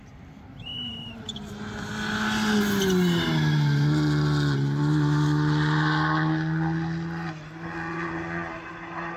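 A rally car's engine approaching and going by at speed. It grows loud, its note falls in pitch near the middle, then it holds steady and fades toward the end.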